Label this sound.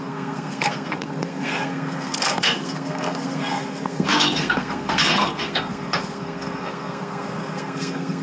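chain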